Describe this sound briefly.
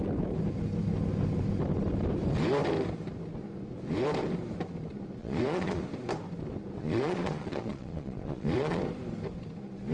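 Lamborghini Huracan's 5.2-litre V10 through a ROWEN full titanium exhaust: it fires up with a rev flare that falls back to a steady idle.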